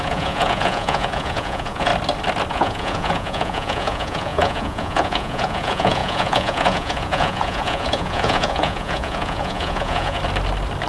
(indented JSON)
{
  "title": "Dekerta, Kraków, Poland - (739 UNI) Rain drops on a roof window",
  "date": "2021-04-03 12:25:00",
  "description": "Rain drops on a glass roof window.\nrecorded with UNI mics of a Tascam DR100 mk3\nsound posted by Katarzyna Trzeciak",
  "latitude": "50.05",
  "longitude": "19.96",
  "altitude": "202",
  "timezone": "Europe/Warsaw"
}